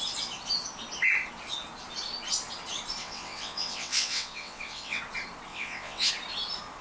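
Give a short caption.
Pet finch giving short chirping calls again and again, with sharp taps scattered through them as it pecks at a hard board.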